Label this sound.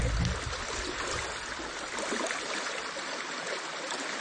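river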